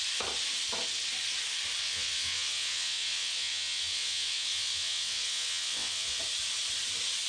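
Minced beef sizzling in hot oil in a very hot electric wok, a steady hiss, as a wooden spoon stirs and breaks it up, knocking against the pan a few times.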